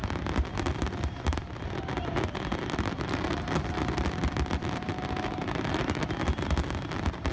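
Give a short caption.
Aerial fireworks display: a dense, continuous barrage of shell bursts, with bangs and crackling overlapping one another.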